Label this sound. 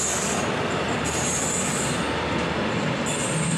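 train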